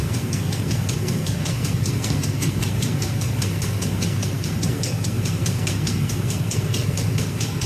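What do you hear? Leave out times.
Handheld metal flour sifter being worked, its mechanism clicking rapidly and evenly as powdered sugar and cornstarch pass through the mesh.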